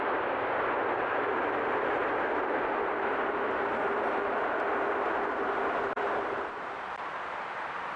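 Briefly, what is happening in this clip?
Airbus A340-600 jet engines on the landing rollout just after touchdown.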